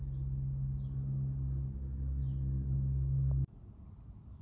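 A steady low mechanical hum, loud and even, that cuts off abruptly about three and a half seconds in, leaving quieter background noise.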